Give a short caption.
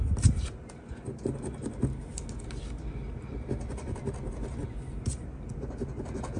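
Scratch-off lottery ticket being scratched, short irregular scraping strokes rubbing off the coating.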